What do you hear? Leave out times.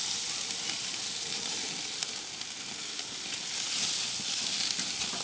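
Marinated chicken tikka and wings sizzling over a hot charcoal barbecue.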